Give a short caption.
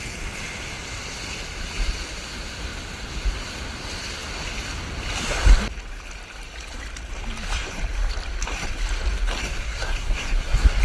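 Water rushing and spraying around a surfboard riding a small breaking wave, with wind rumbling on the microphone.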